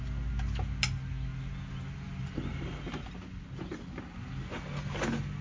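Clicks, clinks and knocks of a corded DeWalt reciprocating saw being handled and set down at its carrying case, the sharpest click about a second in and a run of clatter in the second half, over a steady low hum.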